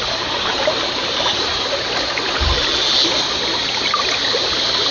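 Soft trickling and lapping of stream water over a wooden batea gold pan as it is worked by hand, washing the light sand off to leave black sand concentrate.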